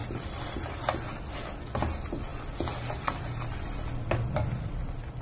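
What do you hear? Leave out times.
Besan (gram flour) roasting in desi ghee in a kadhai, sizzling while a wooden spatula stirs and scrapes it without pause, with frequent short taps of the spatula on the pan.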